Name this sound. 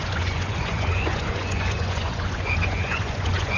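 frogs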